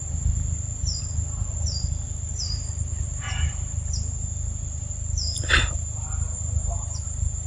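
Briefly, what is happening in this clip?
Forest ambience: a steady high-pitched insect drone.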